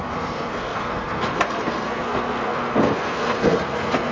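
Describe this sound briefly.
Heavyweight steel passenger coaches rolling slowly past, their wheels clicking and rumbling over the rails.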